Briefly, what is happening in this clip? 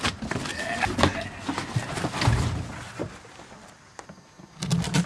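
A string of irregular thumps and sharp knocks from people clambering about inside a steel dumpster and climbing out over its wall.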